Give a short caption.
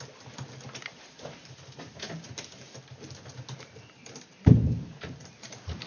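Soft, scattered typing on a laptop keyboard.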